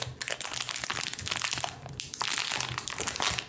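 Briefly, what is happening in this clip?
Clear plastic cellophane bag around a candy apple crinkling continuously as it is handled and turned close to the microphone.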